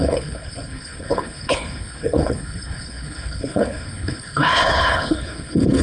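Someone chewing a mouthful of crunchy cucumber bibimbap: short soft crunches every second or so, with a louder hissing rustle about five seconds in.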